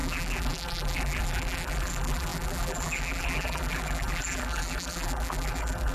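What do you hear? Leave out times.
Cats eating dry kibble from plastic trays: irregular little clusters of crunching clicks, over a steady low rumble.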